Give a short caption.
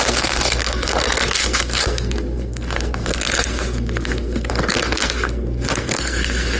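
Paper instant-oatmeal packet torn open by hand.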